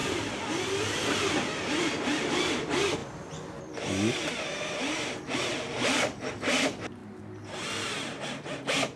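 Cordless drill driving fasteners into the car's underbody. Its motor spins up and slows down again in short repeated runs as the trigger is pulsed, with sharp knocks in between.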